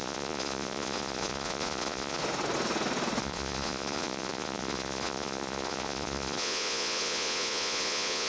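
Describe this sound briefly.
Steady turbine engine noise on an aircraft flight line.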